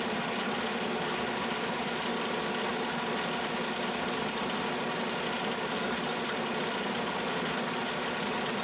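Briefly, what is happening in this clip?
Atlas lathe running steadily while a Woodruff keyseat cutter in its spindle is fed slowly straight down into the work in a plunge cut. The machine noise is loud and even, with several steady tones, and does not change.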